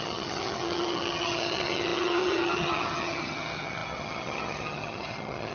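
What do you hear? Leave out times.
Small engines of radio-controlled racing model airplanes whining in the air. One plane passes close overhead.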